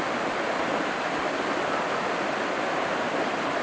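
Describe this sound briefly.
Steady rushing of running water from a stream in the valley below, with a few faint short high chirps scattered through it.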